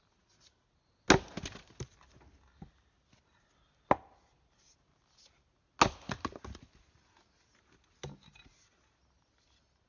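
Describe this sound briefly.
Bison 1879 hand-forged splitting axe (2.2 kg head) splitting logs on a chopping block.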